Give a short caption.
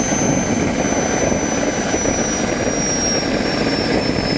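Homemade radial-turbine turbojet engine running: a loud steady roar with a high turbine whine that slowly sinks in pitch.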